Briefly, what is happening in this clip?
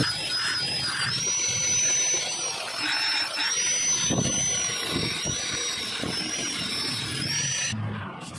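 Angle grinder with a flap disc running against a steel axe head.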